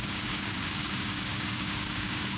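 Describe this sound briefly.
Hot oil sizzling steadily in a frying pan as pappadoms are deep-fried, over a steady low hum.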